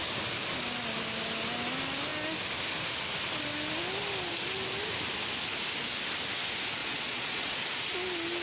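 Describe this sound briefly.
Heavy rain pouring steadily onto a waterlogged yard and puddles, a constant even hiss and splash.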